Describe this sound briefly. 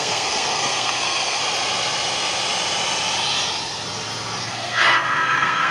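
A steady, dense hiss.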